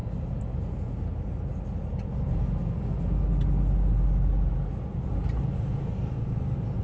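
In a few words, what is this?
vehicle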